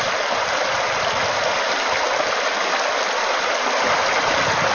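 Shallow river rushing steadily over stones and riffles.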